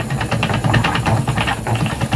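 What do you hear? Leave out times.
Wooden spinning wheel running with its flyer turning as yarn is plied, its mechanism making a fast, steady run of light clicks.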